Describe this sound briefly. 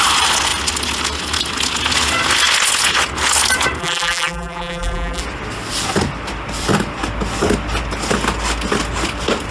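Slime being squeezed, poked and pressed by hand, giving sharp wet clicks and pops.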